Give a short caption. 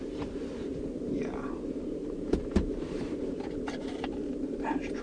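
Steady low hum of the FD RX-7's idling twin-rotor engine, heard from inside the cabin, with a few light clicks of a hand on the plastic centre console.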